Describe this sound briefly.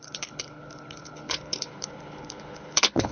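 Metal hand tools and grease gun parts clinking and clattering on a workbench as they are handled, picked up and set down. The clicks are irregular, with a few louder knocks spread through.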